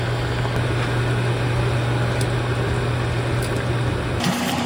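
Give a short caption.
A gangdoenjang base sizzling in an enamel pot as it is stirred with a spatula.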